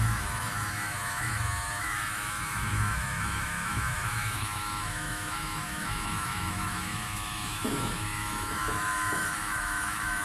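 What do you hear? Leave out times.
Powertec TR-1700 electric hair clipper buzzing steadily as it cuts short hair at the nape, its blade lever pulled to the half setting.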